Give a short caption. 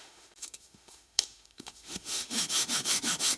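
A hand saw cutting through a thin green branch in steady, even back-and-forth strokes.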